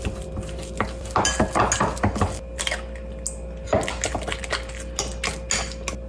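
Metal fork clinking and scraping against a ceramic bowl while mashing banana and stirring in an egg. The clinks come scattered, with a busy run about one and a half seconds in and a sharp clink about four seconds in.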